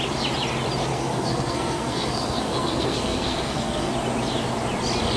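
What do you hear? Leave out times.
Birds singing and calling in the background, many short chirps and trills.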